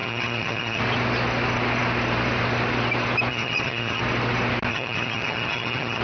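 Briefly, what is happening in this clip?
Osprey calling with short, high whistled chirps over a steady microphone hiss.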